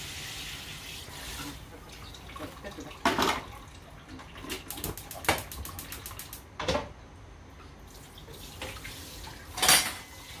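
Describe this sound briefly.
Kitchen tap running into a sink, with several sharp knocks and clatters of kitchenware.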